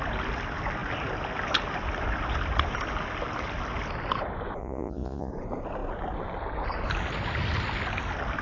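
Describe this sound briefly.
Shallow creek running over rocks, a steady rushing, with the clicks and clacks of balisong handles swinging and meeting as the knife is flipped.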